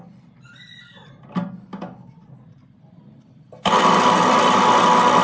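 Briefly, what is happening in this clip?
Drill press running and boring a hole through a flat metal knife part: a steady motor hum with fixed tones.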